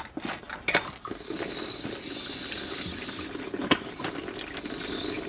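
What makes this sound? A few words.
water filling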